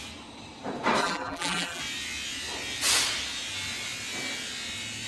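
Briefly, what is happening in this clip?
Workshop noise: a steady hiss with two short bursts of noise.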